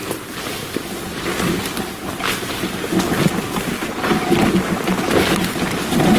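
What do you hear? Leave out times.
Footsteps walking through dry leaves and underbrush, with many small crackles and snaps of twigs and brush.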